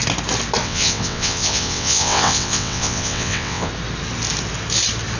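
Gritty bonsai soil mix scooped by hand from a tray and trickled into a plastic pot: irregular scraping and crunching, with grains pattering into the pot.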